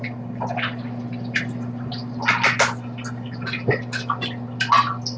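Scattered light clicks and taps at irregular intervals, a few louder ones about two and a half seconds in and again near five seconds, over a steady low electrical hum.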